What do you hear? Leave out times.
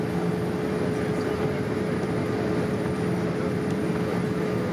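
Steady cabin noise of a Boeing 787-8 airliner in descent: the even roar of its engines and the airflow, heard from a window seat, with a steady hum running through it.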